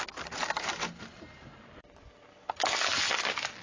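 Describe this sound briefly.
A car tyre rolling slowly over small objects one after another and crushing them.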